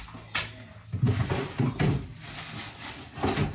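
Kitchen handling noises: scattered clicks and knocks, with a cluster of heavier thuds about one and a half seconds in, as groceries are moved on the counter and a fridge door is opened.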